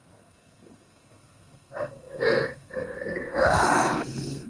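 A person's breathing: after a quiet start, a few short breathy sounds about two seconds in, then a heavy exhale like a sigh.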